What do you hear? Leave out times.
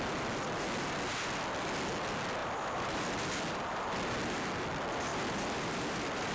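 Loud, steady rush of wind buffeting the microphone of a camera mounted on an aircraft in flight.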